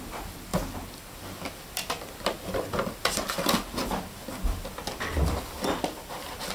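Ten-week-old Jack Russell puppy playing with a small cardboard box on carpet: irregular light taps, scrapes and rustles as the box is shoved and nosed about, with a few dull thumps past the middle.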